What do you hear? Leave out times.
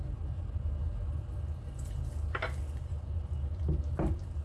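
A hand working wine and herbs into a rack of raw pork spare ribs on a ceramic platter.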